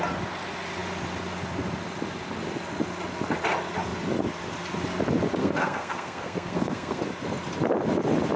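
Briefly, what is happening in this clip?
Dump truck engine running with a steady drone while the hydraulic tipper raises the loaded bed.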